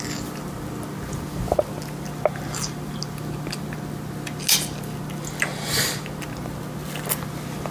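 A toddler chewing juicy watermelon and grapes, faint wet chewing and mouth sounds, with a few short sharp clicks, the loudest about halfway through, as the small fork knocks the glass dish.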